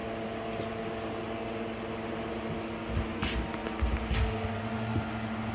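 Blower door fan running with a steady hum while the house is under test. Two short bumps about three and four seconds in.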